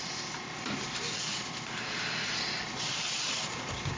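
Baseball trading cards being handled on a table: a light tap about a second in, then a brief papery rustle of cards sliding around three seconds in.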